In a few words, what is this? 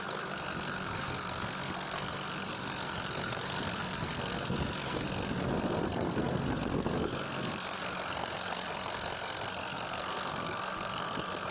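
diesel engine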